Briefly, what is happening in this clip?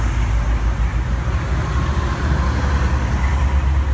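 Interstate highway traffic passing close by at speed.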